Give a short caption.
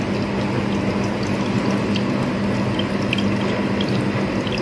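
Water trickling and bubbling steadily over a low steady hum, with small drip-like ticks scattered throughout, typical of a running aquarium.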